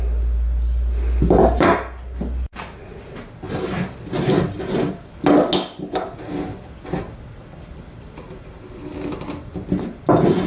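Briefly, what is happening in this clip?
Hand-tool handling on a wooden workbench while marking out plywood: a metal square and ruler set down and shifted, pencil scratching on the plywood, and irregular knocks and clatter in clusters.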